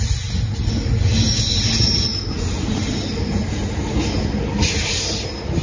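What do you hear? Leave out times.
A convoy of Freightliner Class 70 diesel locomotives running light passes close by.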